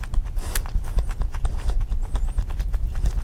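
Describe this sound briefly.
Close-miked eating sounds: chewing a soft glazed donut, with many small wet clicks and smacks from the mouth.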